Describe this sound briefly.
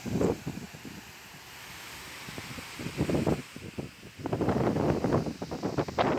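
Wind buffeting the microphone in gusts.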